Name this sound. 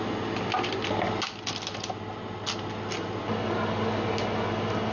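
food preparation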